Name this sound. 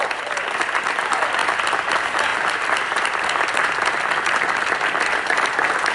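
applause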